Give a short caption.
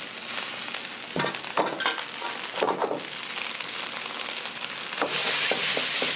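Egg fried rice sizzling hard in a wok over a high gas flame, with the metal ladle repeatedly scraping and clanking against the wok as the rice is stirred and tossed.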